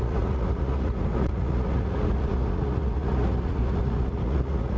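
Motorcycle cruising steadily along a road: a dense, unbroken low rumble of wind on the helmet-mounted camera's microphone, with a faint steady engine hum underneath.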